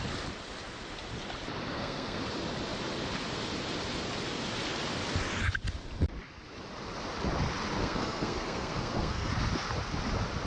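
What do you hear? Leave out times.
River rapids rushing and splashing around and over a packraft's bow, with wind buffeting the action camera's microphone.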